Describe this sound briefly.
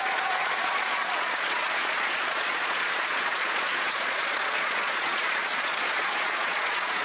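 Theatre audience applauding: a dense, steady clapping that holds evenly throughout.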